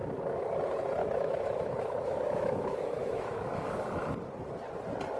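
Sendaren, the hummer strung on a flying bapangan kite, droning steadily in the wind over a low rumbling noise.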